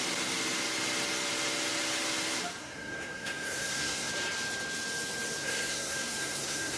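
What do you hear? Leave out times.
LeisuWash touchless automatic car wash spraying a car through its swinging high-pressure arm: a steady loud hiss of water spray over a constant pump whine.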